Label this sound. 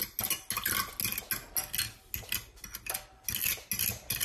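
fork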